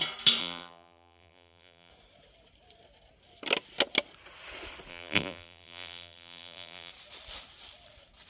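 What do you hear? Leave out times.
Thin plastic bag crinkling and rustling as it is handled and opened over a metal plate, preceded by a few sharp clicks.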